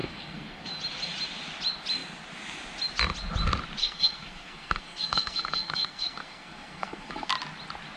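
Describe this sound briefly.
Domestic cat purring quietly right at the microphone as it rubs against a man's face, with small birds chirping in short, high, repeated notes.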